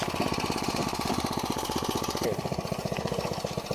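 Clark go-kart's small engine running, with a rapid, even beat of firing pulses that dips slightly about two and a half seconds in as the kart pulls away.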